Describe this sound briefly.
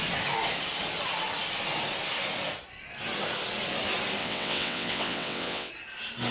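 Steam cleaner wand hissing as it jets steam over a stainless kitchen sink.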